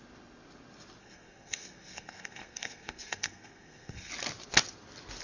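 Panini Prizm football trading cards being handled and laid down on a table mat: a run of light taps and rustles, the sharpest one near the end.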